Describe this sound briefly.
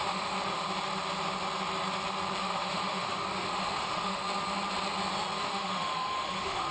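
DJI Phantom quadcopter's electric motors and propellers running in flight, a steady whine and hum whose pitch wavers slightly as it manoeuvres, heard close up from a GoPro mounted on the drone.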